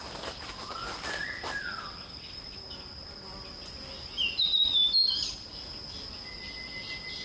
Hualong Ln., Yuchi Township, 南投縣 - Bird calls
Birds singing, face the woods, Dog
Zoom H2n MS+ XY
Puli Township, 華龍巷164號